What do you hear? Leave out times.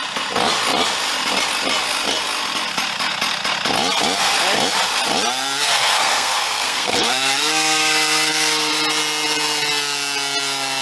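Ported Stihl MS460 Magnum two-stroke chainsaw with an expansion-chamber pipe, running on a chainsaw dyno.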